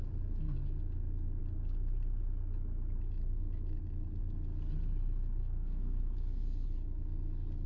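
Steady low rumble of a camper van driving, heard from inside the cab: engine and road noise with no sharp events.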